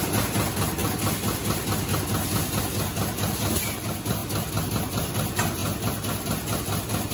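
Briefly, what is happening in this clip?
Automatic high-speed T-shirt plastic bag making machine running.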